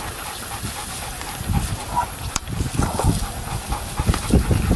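Dogs panting hard as they pull a loaded cart, with one sharp click about halfway through.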